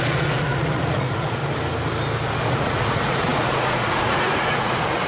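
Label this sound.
train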